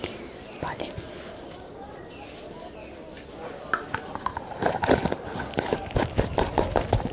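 Gloved hands handling a small glass jar with a metal screw lid. It is quiet at first, then from about halfway comes a quick run of sharp clicks and taps, densest in the last few seconds.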